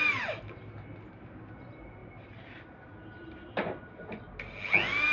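Electric drill driving screws into the board's wooden edge strip in two short bursts, the first at the very start and the second about five seconds in. In each burst the motor whines up and then drops away, and there is a sharp knock between them.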